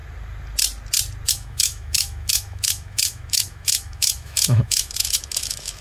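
The metal balls of a seven-ball Newton's cradle clacking together in a regular rhythm of about three sharp clicks a second. The clicks start about half a second in, then grow fainter and split into double clicks near the end.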